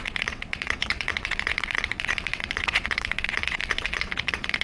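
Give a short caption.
Stock Rainy75 Pro mechanical keyboard with Cocoa switches being typed on fast, its keystrokes clicking in a dense, rapid run. A few single key presses come first.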